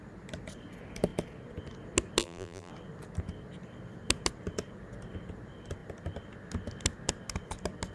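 Typing on a computer keyboard: irregular sharp key clicks, some louder than others.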